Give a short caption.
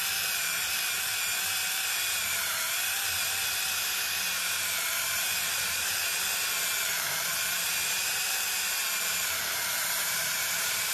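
Alloyman 20V cordless mini chainsaw cutting continuously through a thick, dense magnolia log, its electric motor and chain running with a whine that wavers in pitch as the hard wood loads it.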